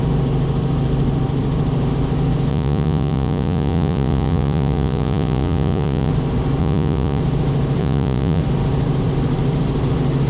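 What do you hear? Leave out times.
Robinson R44 helicopter in steady cruise, heard from inside the cockpit: its six-cylinder Lycoming piston engine and rotors make an even drone with a strong low hum that does not change.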